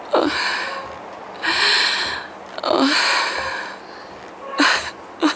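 A woman breathing heavily in ragged gasps, about five breaths, several starting with a short voiced catch that drops in pitch.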